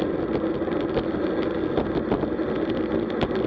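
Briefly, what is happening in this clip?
Steady rush of wind and rolling noise while riding a road bike at speed.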